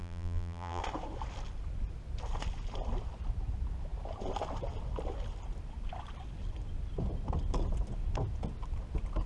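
Water slapping and sloshing against a Skeeter bass boat's hull over a steady low rumble, with splashy bursts every second or two. About two-thirds of the way through comes a cluster of sharp knocks and splashes as a hooked bass is pulled thrashing to the boat.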